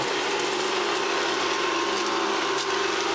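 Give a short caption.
Hoover Decade 80 upright vacuum cleaner switched on.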